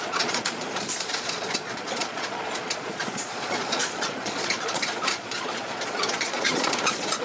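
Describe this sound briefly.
Ride noise aboard an open tourist road train: the towing tractor's engine running under a steady rattle and clicking from the carriages moving over the road.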